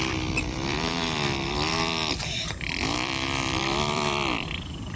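Make-believe engine noise for a toy tractor being pushed through dirt: two long wavering, pitched drones, the first running a couple of seconds and the second stopping about three quarters of the way through.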